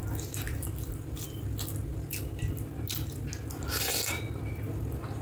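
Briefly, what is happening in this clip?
Close-miked eating sounds of pork curry and rice: chewing with scattered wet clicks and smacks, over a steady low hum.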